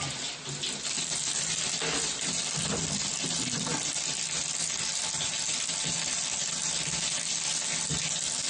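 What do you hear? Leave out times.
Bathtub tap running water.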